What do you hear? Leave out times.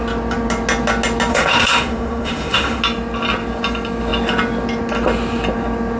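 A metal washer clinking and scraping against the front output shaft bearing in a Jeep NP231 transfer case's cast aluminium housing as it is fitted and turned by hand.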